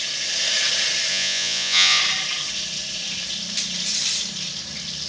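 Tomato, garlic and onion frying in hot oil in a pressure cooker, a steady sizzle that swells sharply about two seconds in.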